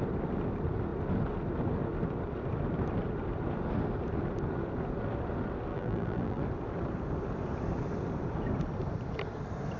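Steady wind buffeting on the microphone of a camera moving along a city street, over a low rumble of road and traffic noise. A few faint clicks come near the end.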